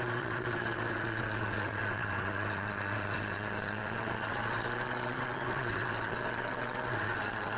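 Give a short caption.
Motorcycle engine running on the road, heard from onboard, its pitch stepping down and rising again several times with throttle and gear changes, over steady wind and road noise.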